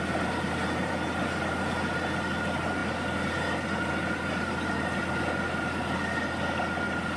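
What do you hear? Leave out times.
Borewell drilling rig running steadily under load, its compressor air-blowing rock dust out of the casing.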